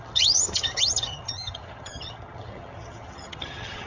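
Dog's squeaky toy squeaking as the dog chews it: a loud, fast rising squeak about half a second in, a second rising squeak, then a few shorter wavering squeaks.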